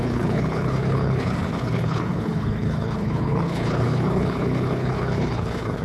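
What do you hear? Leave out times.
Honda CB400 motorcycle engine running at low road speed, its pitch rising and falling several times as the throttle is opened and eased off.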